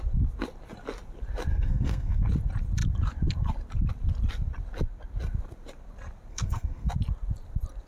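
Close-miked chewing of food, with lip smacking and many short, crisp clicks of crunching throughout.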